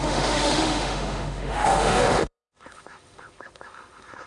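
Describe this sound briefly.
A run of different animal calls, one short clip after another.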